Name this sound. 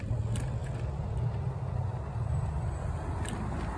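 traffic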